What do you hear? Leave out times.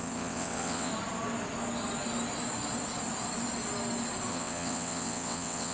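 N700A Shinkansen standing at the platform.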